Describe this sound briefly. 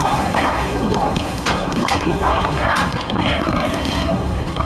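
Handball struck by bare hands and smacking against the frontón wall and concrete floor during a rally: sharp smacks at irregular intervals.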